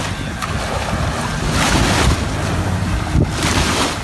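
Small waves lapping and washing onto a sandy shore in shallow bay water, with wind blowing on the microphone. Two brief low thumps stand out, about two and three and a half seconds in.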